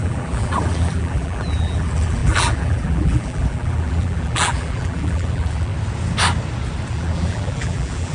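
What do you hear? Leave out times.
A dolphin surfacing and blowing.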